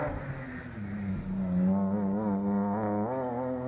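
Rally car engine running hard on approach, its pitch climbing, wavering and stepping up and down as the driver works the throttle and gears.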